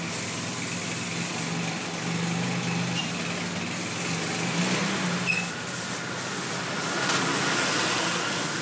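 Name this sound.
airbrush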